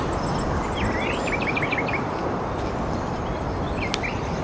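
Woodland birds calling over a steady background rush: a quick run of about six short chirps about one and a half seconds in, and a couple more calls near the end.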